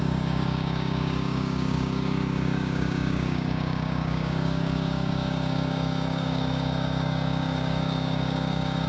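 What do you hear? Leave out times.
Small engine of a hydraulic rescue-tool power unit running steadily, its pitch shifting slightly now and then as the tools draw on it, with a couple of faint knocks.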